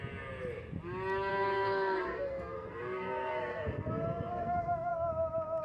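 Cattle mooing: several long, drawn-out calls one after another.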